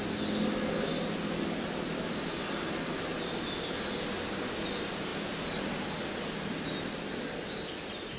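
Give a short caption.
Many small birds chirping faintly and almost without pause over a low steady hum.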